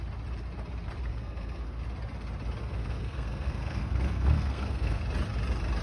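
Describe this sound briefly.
Longtail boat engines running.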